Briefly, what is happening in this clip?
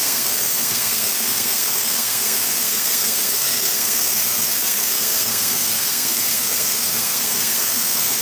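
Steady rushing of running water, such as a mountain stream, with an even high hiss over it.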